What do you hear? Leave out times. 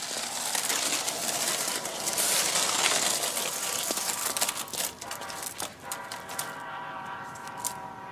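Skateboard wheels rolling over wet asphalt.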